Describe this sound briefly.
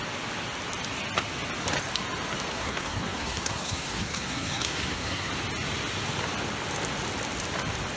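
Heavy rain in a summer thunderstorm, a steady hiss.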